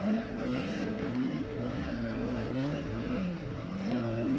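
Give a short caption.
Dirt bike engine revving up and falling back over and over as it is ridden.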